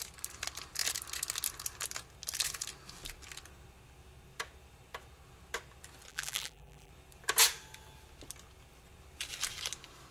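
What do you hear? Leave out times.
Plastic tactical helmet being handled, with crackling and rustling.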